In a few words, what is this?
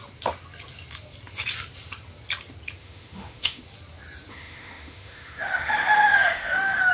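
rooster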